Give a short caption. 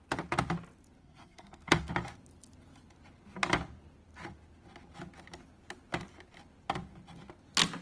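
Irregular plastic clicks and knocks as a white TP-Link router's case and swivel antennas are handled on a metal counter, with a few louder knocks among softer taps.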